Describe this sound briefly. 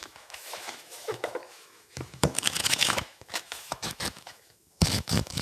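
Pages of a thick paperback textbook riffled and flipped fast by hand: bursts of paper fluttering and flapping with short pauses between.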